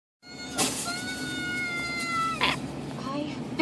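A young woman's voice wailing in one long high cry, about a second and a half, that sags slightly in pitch. Short choked, sobbing voice sounds follow near the end.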